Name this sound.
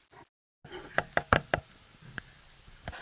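knocks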